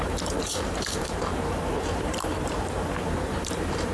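A person chewing orange segments close to a clip-on microphone: irregular small wet clicks and crunches.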